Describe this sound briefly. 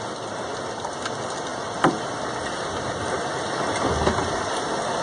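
Steady hiss of a handheld gas torch flame heating a joint between a brass shower valve and copper pipe for soldering.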